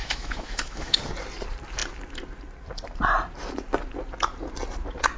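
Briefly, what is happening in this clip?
Close-miked mouth sounds of eating: wet chewing with frequent sharp lip smacks and bites, in a rapid irregular patter.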